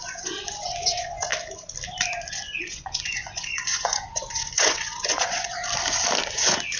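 Thin plastic sleeve of a power bank crinkling and tearing as it is pulled off by hand: an uneven run of crackles, loudest about halfway through.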